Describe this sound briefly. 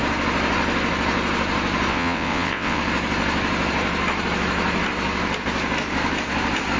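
Electric walk-behind concrete floor grinder running steadily, its disc grinding a concrete floor.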